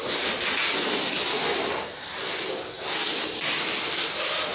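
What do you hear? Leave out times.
Long-handled roller rolling and sliding back and forth over a wet grey waterproofing coat on a floor.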